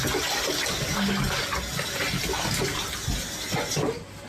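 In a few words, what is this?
water tap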